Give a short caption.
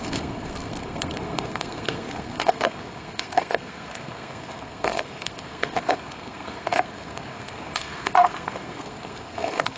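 Wood campfire crackling, with irregular sharp pops throughout, alongside a knife cutting onions on a plate.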